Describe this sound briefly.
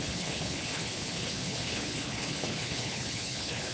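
Steady, loud machinery noise from a running black masterbatch compounding and extrusion line: a continuous hiss with a motor hum underneath, unbroken throughout.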